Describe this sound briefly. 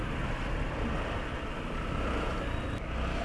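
Yamaha R15 V3's 155 cc single-cylinder engine running at low speed in dense street traffic, under steady road and traffic noise.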